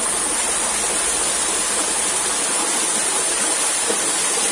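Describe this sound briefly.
Waterfall pouring down a rock face and splashing into a shallow pool: a steady rush of falling water.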